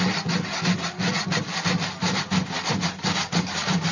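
Rhythmic percussion: dry shaken or scraped strokes, about four or five a second, over a low pulsing thud.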